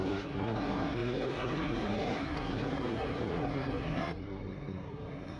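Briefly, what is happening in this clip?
Yamaha MT-07's 689 cc parallel-twin engine, heard from the rider's seat.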